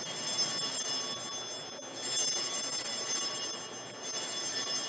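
Altar bells (Sanctus bells) rung in three rings of about two seconds each, a cluster of high, shimmering bell tones, the third starting near the end. The ringing marks the elevation of the consecrated host.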